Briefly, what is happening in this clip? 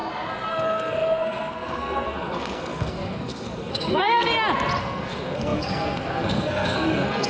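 Live basketball play on an indoor court: the ball bouncing on the floor and players' footfalls and scuffs.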